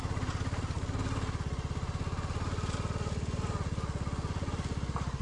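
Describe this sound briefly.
Royal Enfield Classic 350's single-cylinder engine running at low speed on a rough dirt track.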